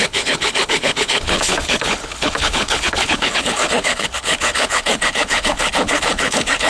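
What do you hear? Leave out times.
Hand saw cutting through a wooden branch.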